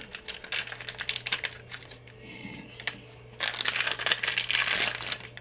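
Thin plastic food packaging crinkling as a bag is handled and pulled open by hand, a dense crackle that grows loudest a little past halfway through.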